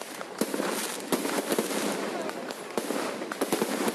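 Fireworks going off: a rapid string of sharp bangs, several a second, over a steady crackling hiss.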